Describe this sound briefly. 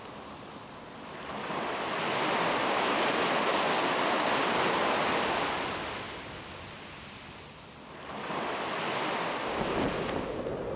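Ocean waves washing in.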